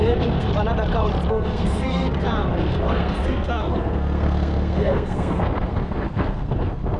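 Motorcycle engine running steadily as the bike rides along, with wind buffeting the microphone.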